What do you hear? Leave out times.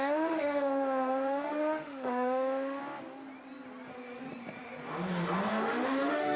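Gerent Opel Kadett C hillclimb race car's engine, under 2000 cc.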